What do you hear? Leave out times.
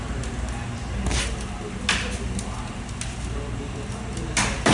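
Ceramic floor tiles popping.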